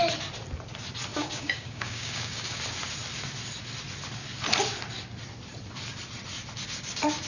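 Felt-tip markers being scribbled quickly back and forth on paper while a drawing is coloured in, a faint scratchy rubbing of many fast strokes.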